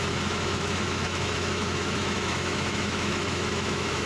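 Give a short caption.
A truck's engine and road noise heard from inside the cab while driving.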